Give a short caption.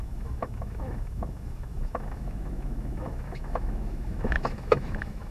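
A car driving slowly over a rough, broken road.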